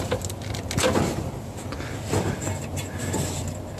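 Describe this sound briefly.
Scattered light clicks and knocks of hand tools and metal fittings while a carburetor is being unbolted and disconnected, with a few sharper knocks spread through, over a faint low hum.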